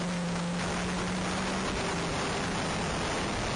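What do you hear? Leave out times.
Banger racing car's engine running hard, heard from inside the car.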